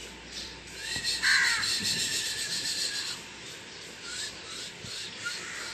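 A hand rubbing a puppy's belly fur with a soft rasp, and a high, drawn-out animal call lasting about two seconds from about a second in.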